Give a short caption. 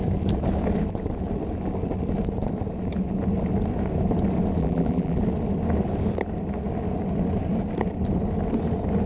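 Mountain bike ridden fast on a dirt trail, heard from a camera mounted on the bike or rider: a steady low rumble of tyres on dirt and wind, with scattered clicks and rattles from bumps.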